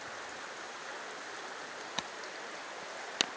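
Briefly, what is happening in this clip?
Creek water running steadily over rocks in a shallow riffle.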